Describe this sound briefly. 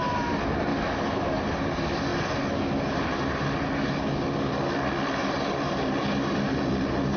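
Boeing 777-200LR's GE90 turbofan engines at takeoff thrust as the airliner accelerates down the runway, lifts off and climbs away.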